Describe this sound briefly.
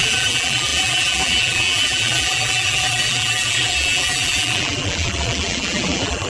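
Angle grinder running steadily against steel, grinding weld spatter off a welded test coupon.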